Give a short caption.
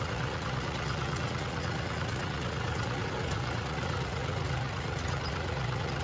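John Deere tractor's diesel engine running steadily at low speed as the tractor creeps along a rough dirt track, heard close from the driver's seat.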